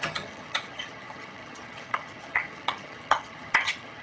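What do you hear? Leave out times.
Pot of soup simmering with a steady bubbling hiss.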